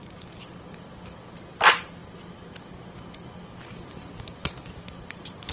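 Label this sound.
plastic packaging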